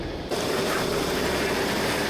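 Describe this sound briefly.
Jeep Wrangler JK Rubicon's engine revving up and down under load as it crawls up a rock step.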